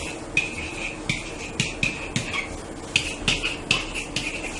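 Pen tapping and squeaking on an interactive whiteboard as figures are written: short, irregular taps, about two or three a second.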